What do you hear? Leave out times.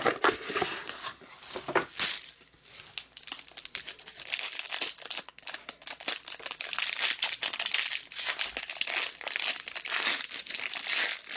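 Silver foil wrapper of a trading-card pack crinkling and tearing as it is worked open and crumpled by hand, in quick irregular rustles and crackles.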